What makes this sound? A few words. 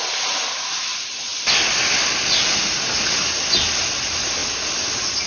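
chicken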